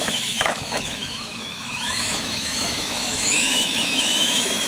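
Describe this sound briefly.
Radio-controlled monster truck's electric drivetrain whining as it drives, the whine rising in pitch as it speeds up.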